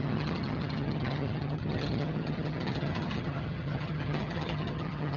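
Truck engine running and road noise heard from inside the cab while driving: a steady low drone with light rattling, cutting in suddenly a moment in.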